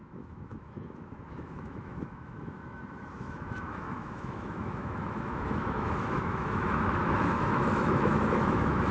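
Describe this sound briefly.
Union Pacific freight train of empty flatcars rolling past, a steady rumble of wheels on rail.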